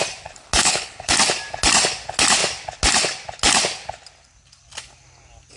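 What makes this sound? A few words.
pistol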